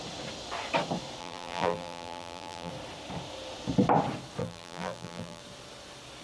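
Loose wooden boards knocking against each other and against a wooden plank deck as they are handled and laid out, a few scattered knocks with the loudest a little past three and a half seconds in.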